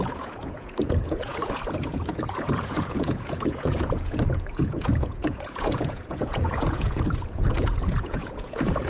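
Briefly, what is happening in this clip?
Double-bladed kayak paddle dipping and pulling through the water in repeated strokes, with water splashing and sloshing against the plastic hull, over a low rumble of wind on the microphone.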